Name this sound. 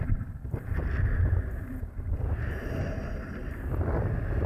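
wind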